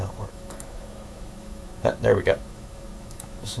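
A few faint sharp clicks and some low muttered speech over a faint steady hum.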